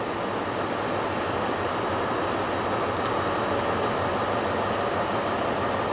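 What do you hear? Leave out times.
Passenger coaches of a loco-hauled train rolling past, wheels clattering on the rails.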